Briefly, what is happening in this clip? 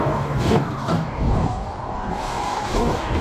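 Plastic rubbish bags rustling and crinkling as they are handled and rummaged, with scattered clicks and knocks of cans and bottles.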